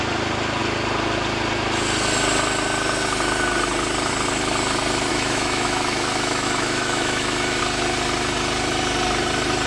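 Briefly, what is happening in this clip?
Woodland Mills HM126 portable band sawmill cutting along a log.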